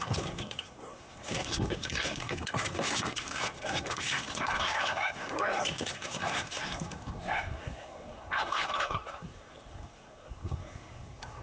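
Two cats fighting: yowling and screeching in bursts, with scuffling and scraping as they grapple on a corrugated roof sheet. It goes quieter for the last two to three seconds.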